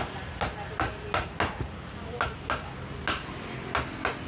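Kitchen knife chopping fish on a thick wooden chopping block: about ten sharp knocks at an uneven pace.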